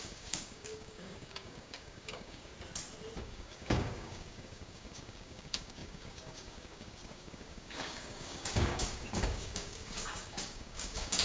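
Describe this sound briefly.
Light clicks and knocks of a stainless-steel electric range being handled, its oven door opened to show the racks inside.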